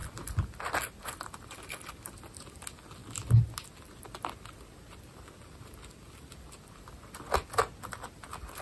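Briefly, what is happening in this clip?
Guinea pigs eating dry pellets from a bowl: faint crunching and chewing with scattered small clicks of pellets. A few louder knocks stand out.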